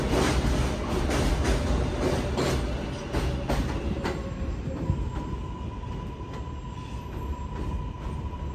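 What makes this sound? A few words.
subway train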